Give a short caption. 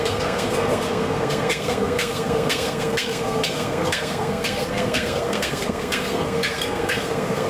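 Metal spatula scraping and knocking against a large steel wok as eggs in oil are stirred next to noodles: many quick, irregular clinks over a steady hum.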